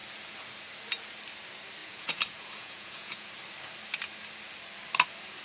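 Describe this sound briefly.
Sharp metal clinks and taps as small steel parts are handled and fitted onto the valve stems of a diesel engine's cylinder head.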